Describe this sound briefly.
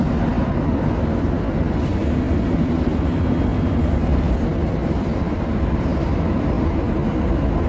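Older Cologne Stadtbahn railcar running, heard from inside the passenger compartment: a steady, loud rumble of wheels on rails and running gear, with a faint whine that comes and goes.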